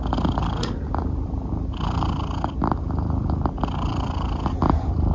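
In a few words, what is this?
cat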